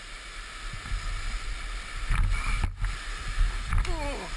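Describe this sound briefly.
Mountain bike riding fast down a rough forest trail: steady wind rushing over the microphone, with the bike rattling and thudding over bumps.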